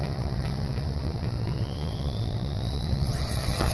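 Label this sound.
RC car motor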